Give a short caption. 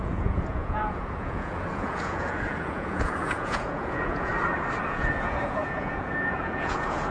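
Steady outdoor background noise with indistinct voices, a hum of vehicles and wind rather than any single clear event.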